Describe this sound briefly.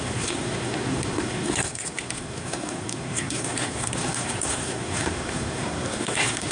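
Dry bamboo stems, twigs and dead leaves rustling and crackling as a gloved hand works into a dense bamboo clump, with scattered sharp snaps.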